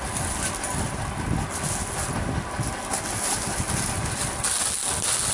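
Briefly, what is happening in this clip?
Rustling and handling noise from garments being moved about.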